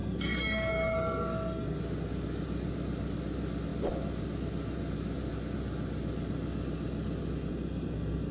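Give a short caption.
Hydraulic excavator's diesel engine running steadily as the bucket tips concrete into formwork.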